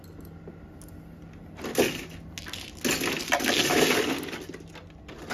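Mahjong tiles being swept across the felt and clattering down into an automatic mahjong table's center opening. A short clatter comes about two seconds in, then a long, dense clatter from about three seconds in.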